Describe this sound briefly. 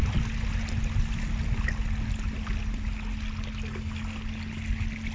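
Water rushing and trickling along the hull of an inflatable boat under way, over the steady hum of an electric trolling motor running hard at about 1000 watts.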